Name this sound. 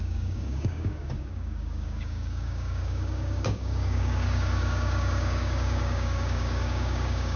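car engine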